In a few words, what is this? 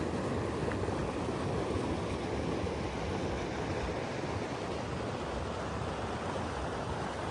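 river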